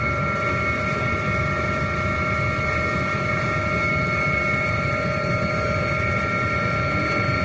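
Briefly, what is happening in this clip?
Helicopter heard from on board.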